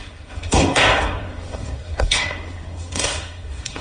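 Thin sheet-metal grill cabinet panels knocking as they are handled and pinned together: two sharp clanks with a short metallic ring about a second in, then a few lighter knocks and clicks.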